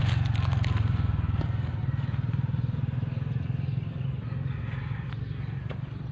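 Footsteps crunching over dry coconut palm fronds and leaf litter, with sharp crackles clustered in the first second. Under them runs a low rumble that is loudest at the start and slowly fades.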